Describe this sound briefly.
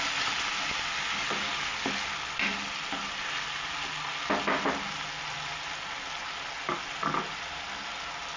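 Chopped tomatoes, green chillies and cumin frying in ghee in a metal kadhai with a steady sizzle.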